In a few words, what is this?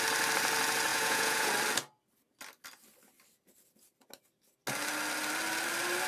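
sewing machine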